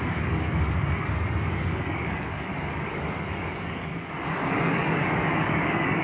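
Aircraft engines passing: a loud, steady rumble with a faint high whine over it. It dips briefly about three and a half seconds in, then swells again.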